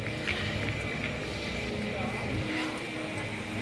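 Outdoor walking ambience: a steady low rumble with indistinct voices of people nearby and a few small ticks.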